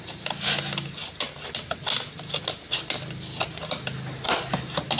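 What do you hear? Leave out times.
Screwdriver working a screw on a fridge's plastic evaporator fan shroud and fan motor mount.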